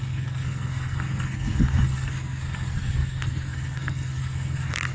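Volvo Penta diesel engine idling steadily, with a low knock about one and a half seconds in and a couple of brief sharp clinks near the end.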